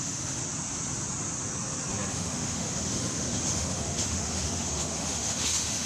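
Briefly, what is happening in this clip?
Wind rumbling on the microphone outdoors, a steady low noise.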